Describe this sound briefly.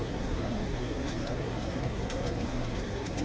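Steady flight-deck noise of a Boeing 737-400 on final approach, gear down and flaps set: a constant rush of air over the cockpit with a low engine rumble underneath.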